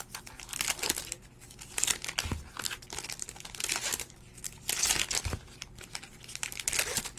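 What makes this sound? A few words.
card pack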